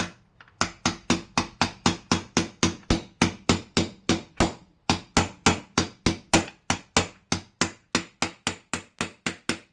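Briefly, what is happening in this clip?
Hammer tapping on a socket held on a 6905-2RS sealed ball bearing, driving the bearing into a heated wheel hub.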